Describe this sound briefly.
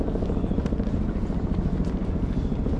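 Helicopter flying overhead, its rotor beating in a fast, steady, even pulse.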